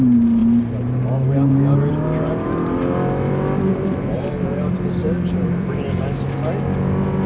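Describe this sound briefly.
Ferrari 458 Italia's 4.5-litre V8 accelerating hard, heard from inside the cabin.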